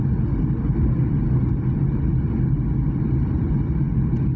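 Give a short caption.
Steady drone inside the cabin of a Boeing 737 jet airliner in descent: engine and airflow noise heard at a window seat, a low, even rumble that does not change.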